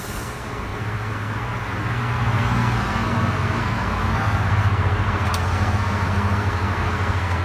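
Low, steady engine-like hum that builds up about a second in and then holds, from a vehicle or machine running in the workshop, with one light click near the middle.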